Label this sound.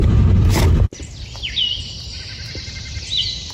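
bird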